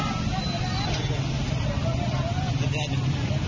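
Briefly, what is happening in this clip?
A steady drone of many motorcycle engines running together at low speed, mixed with the voices of a crowd shouting and talking over them.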